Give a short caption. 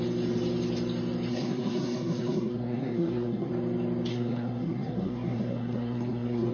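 Countertop microwave oven running.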